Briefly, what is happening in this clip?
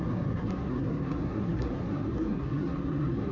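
Steady hum of a car's engine with road noise, heard from inside the moving car.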